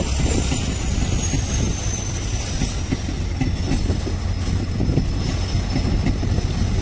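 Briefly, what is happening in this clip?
Indian Railways passenger coaches rolling past: a steady rumble with a continuous clickety-clack of wheels over the rail joints.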